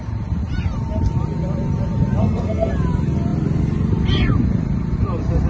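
A cat trapped in a car's engine compartment meowing a few times, with short rising calls, the clearest about a second in and again near four and a half seconds.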